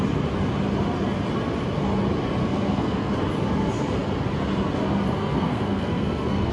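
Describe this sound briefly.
E5 series Shinkansen moving slowly alongside a station platform: a steady running rumble with a low, even hum throughout.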